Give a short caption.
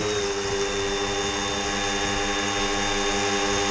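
Electric drive motor of a model RAF 206 seaplane tender whining at speed, heard from on board over the rush of water and wind.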